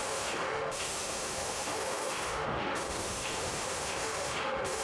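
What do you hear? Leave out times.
Paint spray gun hissing as it sprays primer onto cabinet doors in back-and-forth passes.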